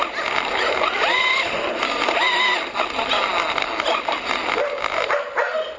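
Brushless electric motor of a 1/5-scale RC buggy on a 22.2 V pack whining, its pitch surging up and down several times as the throttle is worked. Under it runs a steady rush of tyre and drivetrain noise on paving stones, picked up by a camera mounted on the car.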